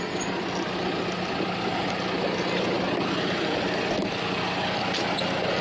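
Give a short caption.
Wind and road noise from a bicycle in motion.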